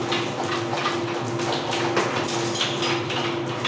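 Scattered light clinks and knocks of hands working on a clogged sink drain pipe inside the under-sink cabinet, over a steady hum.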